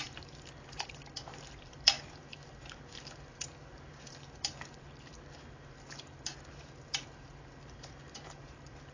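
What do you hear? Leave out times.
Wooden chopsticks stirring vegetables in water in a metal saucepan, knocking lightly against the pot in scattered clicks.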